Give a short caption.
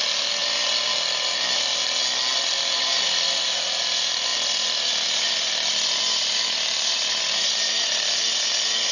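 Gas-powered cut-off saw running at high revs with its blade grinding through concrete.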